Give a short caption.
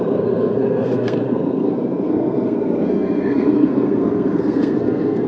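6x6 Unimog's engine running steadily as the truck drives down a steep dirt descent: a continuous low drone with a few faint knocks and rattles.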